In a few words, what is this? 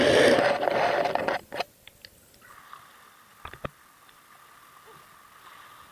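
underwater water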